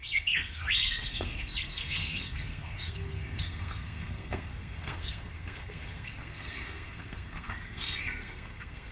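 Several songbirds singing and chirping, with many short calls and trills overlapping, over a low steady background rumble.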